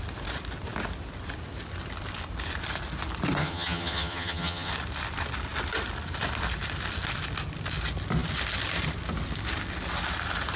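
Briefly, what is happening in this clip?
Plastic cling wrap crinkling and rustling as it is pulled and pressed tightly around a burger.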